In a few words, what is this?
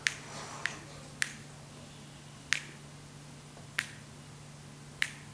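clicks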